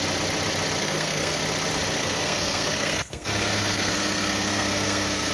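Engine idling steadily, cutting out for a moment about three seconds in and then running on a little louder.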